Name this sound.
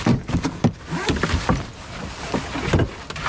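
kayak paddle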